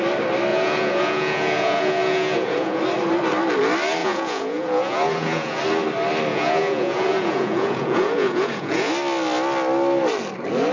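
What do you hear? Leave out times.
NASCAR stock car's V8 engine revving hard while spinning donuts in a tyre-smoke burnout. The engine pitch keeps climbing and falling as the throttle is worked.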